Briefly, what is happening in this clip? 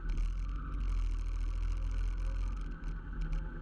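Motorcycle riding, heard from on board: the Honda NT700V Deauville's V-twin engine under a heavy wind rumble on the microphone.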